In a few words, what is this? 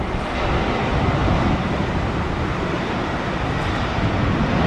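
jet engine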